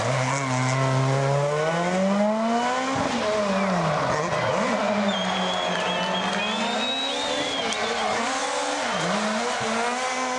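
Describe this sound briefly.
Rally car engine revving hard and falling back again and again as the car slides sideways round a dusty paved square. Its pitch swings up and down with the throttle and sharp gear changes, with tyre squeal mixed in.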